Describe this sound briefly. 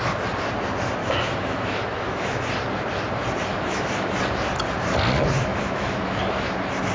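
Whiteboard eraser rubbing across a whiteboard, wiping off marker writing in quick repeated strokes.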